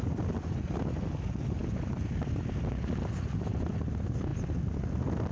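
Steady wind buffeting the microphone of a moving car, with road noise underneath.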